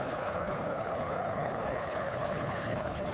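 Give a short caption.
Airliner engines running steadily, growing gradually louder, with a slowly drifting engine tone over the roar.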